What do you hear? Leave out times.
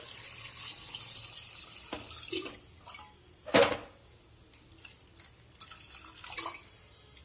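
Water pouring in a thin stream into an aluminium pressure cooker over soaked chickpeas, splashing and trickling.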